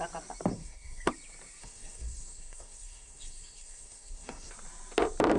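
A plastic storage container of pork-rind trailers is opened and handled: a few sharp clicks and knocks, then a louder rustling clatter near the end. Insects buzz steadily in the background.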